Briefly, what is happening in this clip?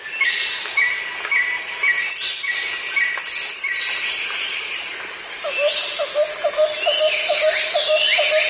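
Nature ambience: birds chirping and calling over a steady high-pitched insect drone.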